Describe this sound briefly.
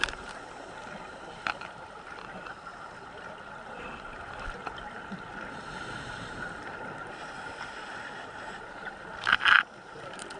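Underwater ambience heard through a GoPro HERO3's waterproof housing: a steady muffled hiss, broken by scattered sharp clicks and knocks.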